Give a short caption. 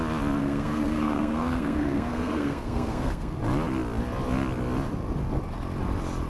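Honda CRF450 motocross bike's single-cylinder four-stroke engine running hard under a rider. Its pitch rises and falls with throttle and gear changes.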